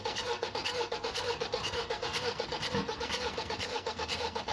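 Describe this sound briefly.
Toyota 2KD four-cylinder common-rail diesel being cranked by its starter motor, with an even, rhythmic chug and a steady starter whine.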